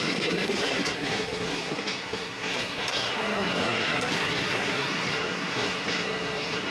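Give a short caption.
Electric multiple-unit train passing close by.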